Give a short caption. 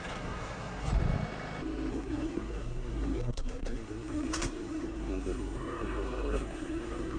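Branson compact tractor's diesel engine running steadily as the tractor drives, with a few sharp clanks along the way.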